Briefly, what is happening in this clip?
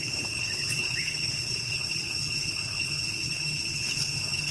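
Insects in vegetation trilling in a steady, high, unbroken drone.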